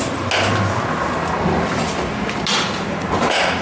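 A wooden door being unlatched and opened, with three sharp clunks: one about half a second in and two near the end.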